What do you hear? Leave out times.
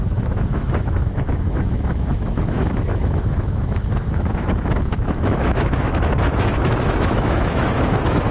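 Wind rushing over the microphone of a camera riding on a moving motorbike: a steady, loud rush with a heavy low rumble.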